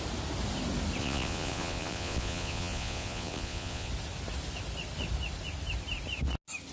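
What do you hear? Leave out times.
Muscovy ducks making breathy, panting hisses.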